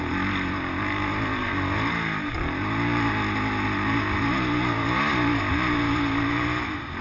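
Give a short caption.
Polaris Outlaw 500 quad's engine revving hard and changing pitch while riding a dirt trail.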